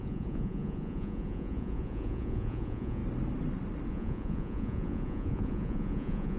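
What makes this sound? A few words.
vehicle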